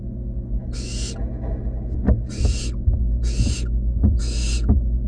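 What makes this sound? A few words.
barn owl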